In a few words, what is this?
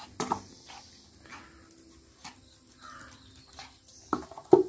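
dog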